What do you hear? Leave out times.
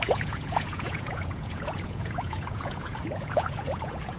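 Shallow water trickling and bubbling among stones.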